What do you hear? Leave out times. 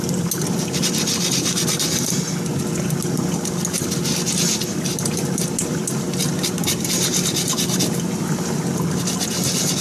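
Yuzu rind being grated: repeated rasping strokes of the peel against a grater, in short irregular runs with brief pauses.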